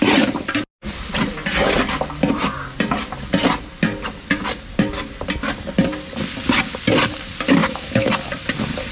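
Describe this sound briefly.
Finely sliced shallots, garlic and onions sizzling as they fry in coconut oil in a large metal pot, stirred with a spatula that scrapes again and again against the pot.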